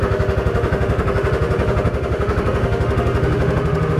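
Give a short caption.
Small river boat's engine running steadily under way, with a rapid, even low pulsing and a steady hum.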